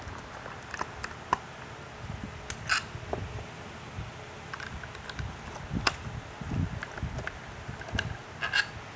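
Hand screwdriver backing screws out of a siren speaker's polycarbonate housing: faint scattered clicks and scrapes of the bit in the screw heads and against the plastic, with a few sharper clicks about 3, 6 and 9 seconds in.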